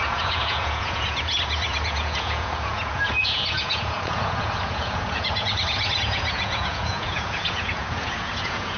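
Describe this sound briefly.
Small birds chirping in short repeated bursts over a faint steady background.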